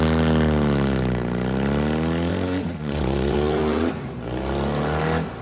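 Motorcycle engine revving: the revs rise sharply, fall away and climb again, cut briefly about two and a half seconds in, climb once more, then settle to a quieter idle near the end.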